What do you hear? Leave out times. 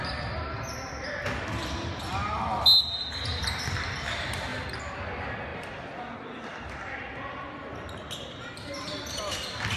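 Indoor basketball game sounds in a large, echoing gym: players and spectators shouting and talking over a basketball dribbling on the hardwood floor.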